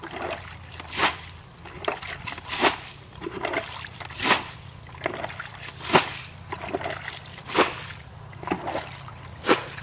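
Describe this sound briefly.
Shallow muddy pond water splashing and sloshing as a person wades and works with their hands at the edge.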